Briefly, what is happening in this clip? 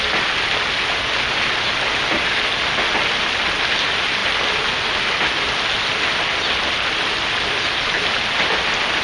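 Steady rain falling: an even hiss with scattered individual drops ticking at irregular moments.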